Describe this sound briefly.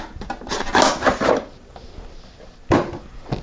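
A sealed 2018-19 Upper Deck The Cup hockey card box being unwrapped and opened by hand: the wrapper is torn and crinkled off.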